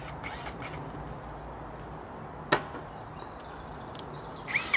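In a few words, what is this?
cordless drill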